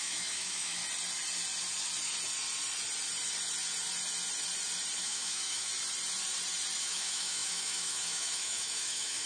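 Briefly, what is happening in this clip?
Large sawmill band saw running and ripping a plank of acacia timber: a steady loud hiss of the blade in the wood over the machine's hum.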